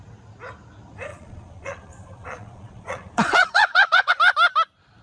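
Small dog barking faintly about every half second, then breaking into a loud, rapid string of high-pitched yips, about seven a second, a little past halfway through.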